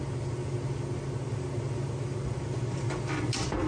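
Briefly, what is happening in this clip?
Scattered sharp knocks and clanks of metal being handled or struck while the backhoe bucket is fabricated, over a steady low hum.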